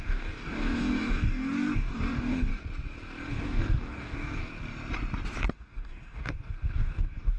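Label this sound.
dirt bike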